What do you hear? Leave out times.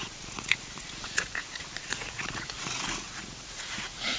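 Domestic cat purring faintly while a grooming brush strokes its head and cheek, with soft scratchy brushing sounds over the purr.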